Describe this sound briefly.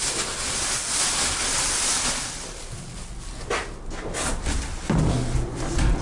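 Plastic wrapping crinkling and cardboard box flaps rustling and scraping as a new gas tank is unwrapped and lifted out of its box, with a few sharp knocks.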